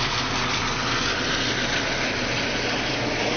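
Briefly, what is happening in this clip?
Eurocopter EC135 medical helicopter flying low overhead, its rotor and turbine noise loud and steady throughout.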